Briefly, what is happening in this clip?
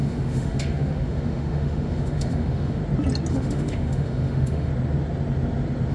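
A steady low hum, with a dozen or so faint, scattered clicks, drips and clinks of glass from a glass beaker of water and a pipette.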